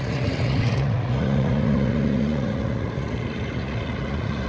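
Classic car driving past with its engine running as a steady low drone. A hiss of tyre noise fades out about a second in.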